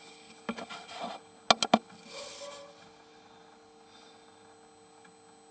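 Handling knocks and button clicks on a sewer inspection camera's control unit as the recording is being stopped: a few soft knocks about half a second in, then three sharp clicks in quick succession about one and a half seconds in, followed by a brief rustle. After that only a faint steady electrical hum remains.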